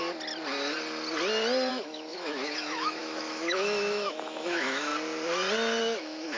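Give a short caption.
Massey Ferguson 375 tractor's four-cylinder diesel engine working under load, its pitch rising and falling again and again as the tractor pushes and climbs over a pile of chopped green fodder with its front blade.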